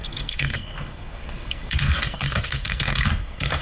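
Typing on a computer keyboard: a few keystrokes, a pause of about a second, then a quicker run of keys.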